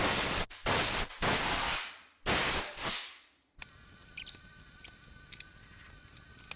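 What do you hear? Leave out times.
Compressed air blowing dust out of a mixing console's fader circuit boards.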